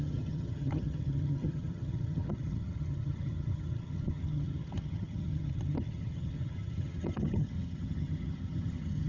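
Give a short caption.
Model trains running on their track: a steady low rumble of motors and wheels on the rails.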